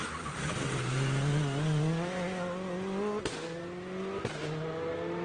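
Rally car engine accelerating hard out of a hairpin, its note climbing in pitch, with two sharp cracks about a second apart midway before it pulls away again.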